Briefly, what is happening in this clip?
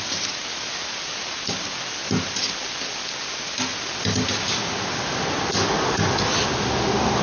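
Foam-core board being handled and pierced with a wooden skewer.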